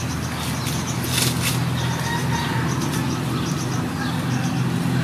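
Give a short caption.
Rural yard ambience.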